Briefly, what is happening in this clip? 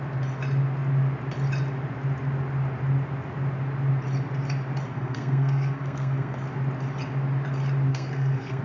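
A metal spoon clinking and scraping against a ceramic bowl as thick egg-and-flour batter is scraped out into a frying pan, in scattered short clinks over a steady low hum.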